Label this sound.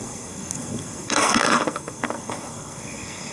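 desk handling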